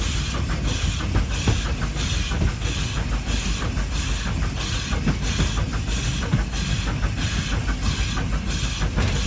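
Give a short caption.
Steam locomotive working uphill, with steady rhythmic exhaust beats over the rumble of its wheels on the rails.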